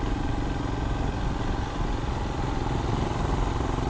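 Royal Enfield motorcycle engine running steadily under way, heard from the rider's own bike, with wind and road noise.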